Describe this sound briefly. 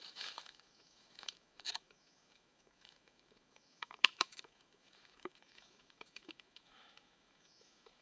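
Thin plastic water bottle crinkling and clicking as a monkey bites and handles it.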